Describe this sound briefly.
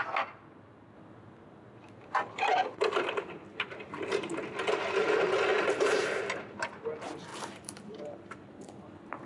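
An iron door bolt and lock being worked.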